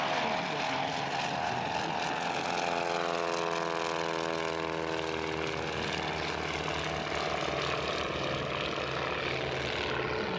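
Propeller engines of World War I-style replica fighter planes, a triplane and a biplane, running as they fly low. One passes close, its engine note falling in pitch between about two and six seconds in.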